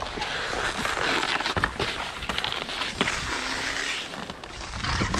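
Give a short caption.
Skis sliding and scraping over packed snow and terrain-park features, with wind rushing over the head-mounted camera's microphone.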